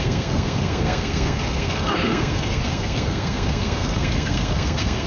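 Grated santol flesh being squeezed by hand in a plastic colander, its sour juice dripping and trickling out, with one brief louder wet squish about halfway through.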